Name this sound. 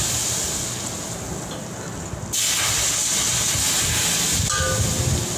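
sizzling oil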